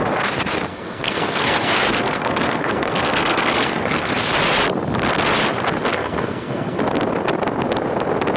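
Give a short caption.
Heavy wind buffeting on a phone microphone aboard a motorcycle moving at highway speed: a loud, rushing roar that surges in irregular gusts.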